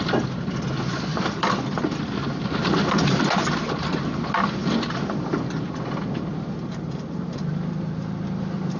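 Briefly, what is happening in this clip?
A 4x4's engine running at a slow trail crawl, heard from inside the cab as a steady low drone. Scattered clicks and knocks come through it as the vehicle rolls over rock.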